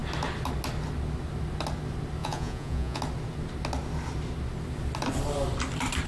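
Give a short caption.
Computer keyboard and mouse clicks, sparse and irregular.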